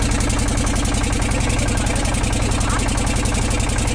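Engine of a wooden river boat running steadily, with a rapid, even beat.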